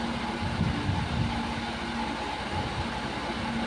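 A steady low background hum, with a few soft low knocks about half a second in as hands press samosa pastry down onto a plate.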